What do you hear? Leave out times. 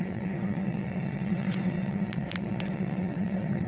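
Steady low engine rumble, unchanging and idling.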